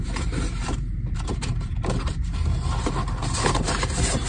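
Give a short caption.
Cardboard and paper rustling and scraping as a CD album's sleeve and booklet are slid and handled.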